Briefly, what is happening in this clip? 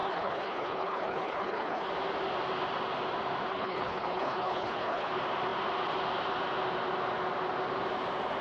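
Airbus A330-200's Rolls-Royce Trent 700 turbofan engines running at low power during pushback.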